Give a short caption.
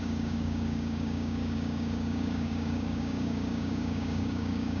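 BMW R1250 GS HP edition's 1254 cc boxer-twin engine idling steadily.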